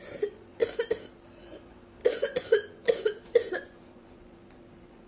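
A person coughing in a fit, about ten short sharp coughs in several quick clusters, stopping about three and a half seconds in.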